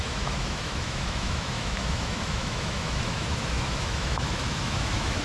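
Steady rushing hiss of the river and falls, an even wash of water noise with a low rumble beneath it. A single brief click about four seconds in.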